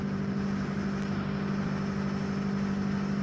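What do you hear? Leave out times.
The air-cooled Deutz diesel engine of an Otokar M-2000 midibus running loud, heard from inside the cabin, with a steady high whine above the engine drone.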